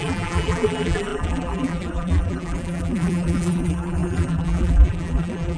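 Steady low rumble of an engine running.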